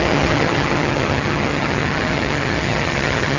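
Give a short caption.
Hurricane wind and heavy rain.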